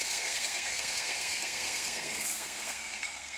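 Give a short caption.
Passenger express hauled by a WDP4D diesel-electric locomotive passing at speed.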